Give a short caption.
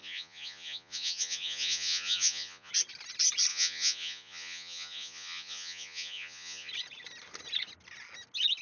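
Budgerigars chirping and chattering.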